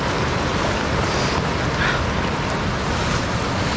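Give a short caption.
Steady rush of the Youghiogheny River's fast-flowing water, an even wash of noise that holds without a break.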